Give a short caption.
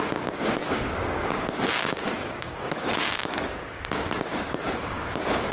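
Consumer fireworks battery (cake) firing a long sequence of shots.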